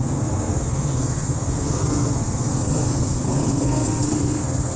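A motor vehicle engine running steadily close by, a low even hum.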